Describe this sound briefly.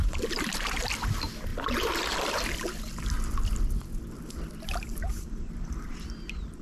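Water splashing at the side of a kayak, with dull knocks and handling sounds on the hull.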